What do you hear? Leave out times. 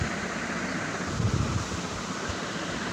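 Steady background hiss, like a fan or room noise.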